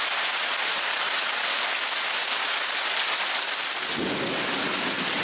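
Heavy rain pouring steadily, with a low rumble of thunder starting about four seconds in.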